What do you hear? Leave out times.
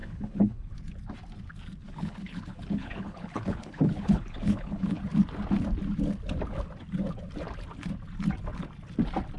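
A knife scraping and cutting a bait fish on a wooden board, with scattered sharp knocks as the blade strikes the board. Underneath is a steady low noise of wind and water around a small boat.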